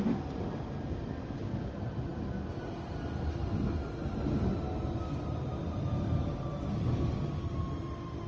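Inside a London Underground 1992 Tube Stock carriage on the move: a steady rumble of the train running on the track, with a thin whine from the train that falls slowly in pitch.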